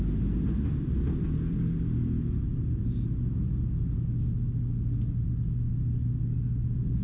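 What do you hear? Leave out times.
A steady, unchanging low mechanical hum, with a constant drone underneath and a few faint small clicks on top.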